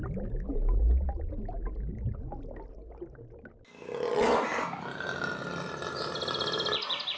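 An animal's low, growling roars, rising and falling in pitch. About three and a half seconds in they cut off suddenly and give way to a loud burst, then higher, steadier calls with a fast trill near the end.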